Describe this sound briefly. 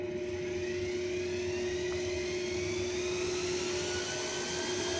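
Promaker PRO-SP400 400 W electric blower vacuum, used as a blower, switched on.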